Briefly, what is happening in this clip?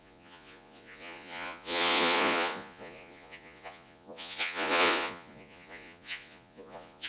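Close-up sounds of a person eating noodles.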